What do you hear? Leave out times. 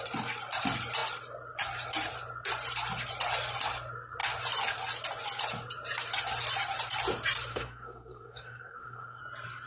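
Wire whisk stirring béchamel sauce in a metal saucepan on the stove, its wires scraping and clicking steadily against the pan.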